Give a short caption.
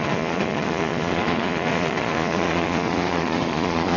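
Cabin noise of a high-wing light airplane in cruising flight: a steady engine and propeller drone with air rushing past the cabin.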